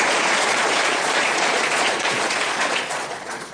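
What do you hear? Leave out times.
Audience applauding.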